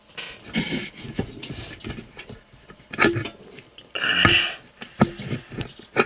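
Metal tools clinking and clattering as someone rummages through them by hand, with two sharper knocks, about three and four seconds in.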